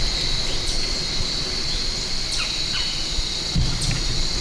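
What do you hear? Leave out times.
Autumn woodland ambience.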